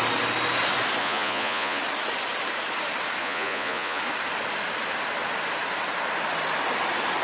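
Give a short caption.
A steady wash of city street noise, traffic and a crowd's hubbub mixed together.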